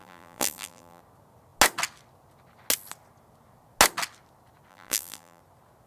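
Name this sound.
pistol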